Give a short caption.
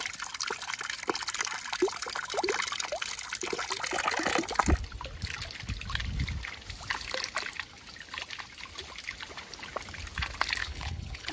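Water trickling and pouring from a clay jug spout into a small stone pool, with splashing as eggplants are handled in the water.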